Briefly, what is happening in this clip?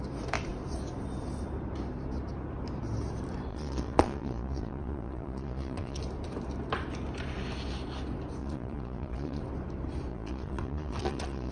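Large glossy card and paper album inserts rustling and sliding as they are handled and leafed through, with a few light taps or clicks.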